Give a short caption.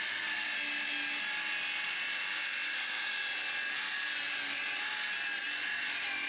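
Milwaukee M12 Fuel cordless circular saw ripping half-inch plywood along a track guide, its motor giving a steady high whine. The pitch sags a little now and then, because the cut is a heavy load for the small saw.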